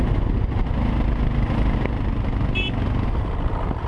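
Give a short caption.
Honda NX650 Dominator's single-cylinder engine running under way on a gravel track.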